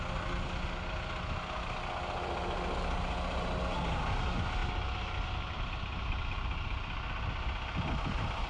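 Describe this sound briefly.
The 330 hp Cummins ISL inline-six diesel of a 2007 Autocar garbage truck running steadily while the McNeilus front-loader arms are worked by its hydraulics.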